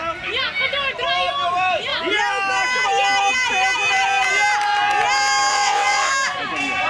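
Children and sideline spectators shouting and yelling over one another, high voices without clear words. Between about two and a half and six and a half seconds in, several voices hold long, drawn-out yells.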